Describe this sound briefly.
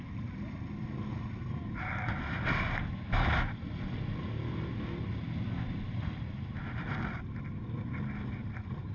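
ATV engines running and revving as a quad churns through deep, water-filled mud, the engine note swelling and easing.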